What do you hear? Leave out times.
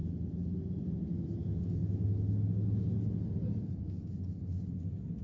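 PAZ-32053 bus under way, heard from inside the passenger cabin.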